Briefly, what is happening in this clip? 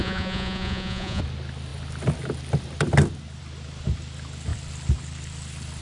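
Steady low hum of a boat motor running.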